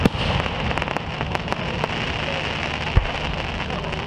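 Aerial fireworks shells bursting, with a dense crackling from crackle stars and two louder bangs, the heavier and deeper one about two and a half seconds in.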